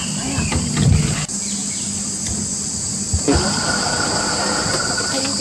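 Steady high-pitched insect chorus in dry forest, with a second, lower steady drone joining about halfway through. A low thump just over half a second in is the loudest moment.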